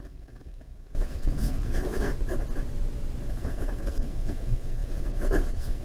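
Penbbs 456 fountain pen's stiff steel fine nib writing on notebook paper: a faint scratching that starts about half a second in and rises and falls with each pen stroke.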